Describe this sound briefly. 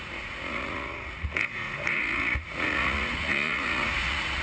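Motocross dirt bike engine revving hard and easing off again and again as it is ridden over a dirt track, heard from on the bike.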